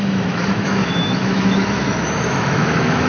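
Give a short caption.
Heavy vehicle engine running steadily.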